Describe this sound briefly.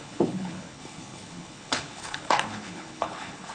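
Tape crinkling and rustling against a cardboard box as a British Shorthair kitten paws and bites at it, in irregular flurries of short crackles and clicks.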